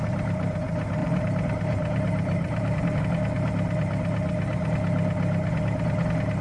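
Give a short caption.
Johnson V4 two-stroke outboard motor running steadily.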